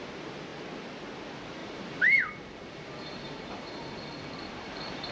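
A single short recall whistle about two seconds in, rising then falling in pitch, calling a male Harris hawk back to the fist. From about three seconds on, the faint high tinkle of the hawk's bells comes in over a steady rushing background.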